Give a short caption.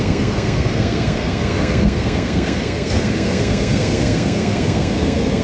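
Ocean surf breaking and washing up the beach, with wind rumbling steadily on the microphone.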